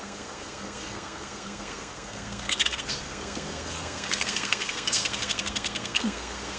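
Kittens scrabbling at a wand toy on a cloth bedspread: scratchy clicks of claws and toy on the fabric, a short flurry about three seconds in, then a fast run of about ten clicks a second lasting a couple of seconds. A faint steady low hum runs underneath.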